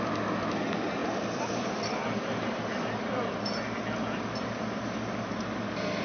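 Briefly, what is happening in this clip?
Diesel engine of a hydraulic excavator running steadily, with people talking in the background.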